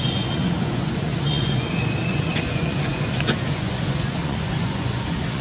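A steady low motor rumble, like a vehicle engine running, with a few short faint high chirps and a couple of light clicks about three seconds in.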